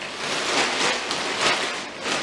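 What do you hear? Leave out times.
Thin plastic shopping bags crinkling and rustling as they are handled, in repeated crackly bursts.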